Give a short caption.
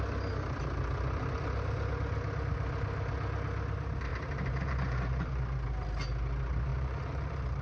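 A farm machine's diesel engine running steadily throughout.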